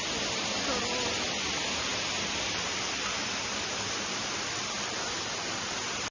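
Steady rush of a rocky mountain stream cascading over boulders, an even hiss that starts and cuts off abruptly.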